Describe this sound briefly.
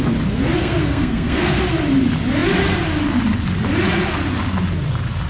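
Motorcycle engines running with a steady low rumble.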